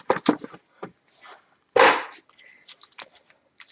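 A cardboard hobby box of Donruss Optic baseball cards and its foil packs being handled: a quick run of light taps and clicks, then one loud slap about two seconds in, with faint ticks after.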